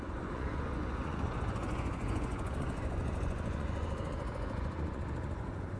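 Hero motorcycle's single-cylinder engine running at low speed over a rough dirt road, a steady low rumble mixed with the noise of the ride.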